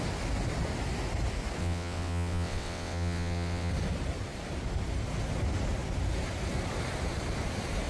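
Steady rushing of wind buffeting the microphone, mixed with the wash of sea surf against the shore.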